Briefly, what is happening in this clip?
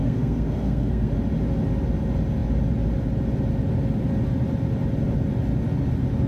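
Diesel engine of a MAN Lion's City G (A23) articulated city bus idling steadily while the bus stands at the stop.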